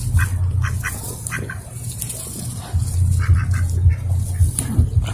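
Ducks giving short, soft quacks off and on, a little longer about three and a half seconds in, over a low steady rumble.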